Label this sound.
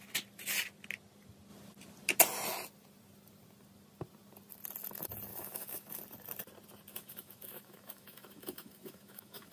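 Stirling engine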